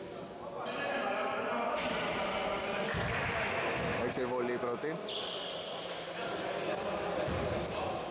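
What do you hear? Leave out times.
Basketball bounced repeatedly on the hardwood floor of a gymnasium during play, with voices mixed in.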